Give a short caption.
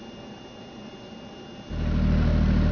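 A Bladon micro turbine generator running with a steady, fairly quiet hum and a thin high whine. It alternates with a soundproofed 16 kVA diesel generator running with a much louder, steady low engine rumble.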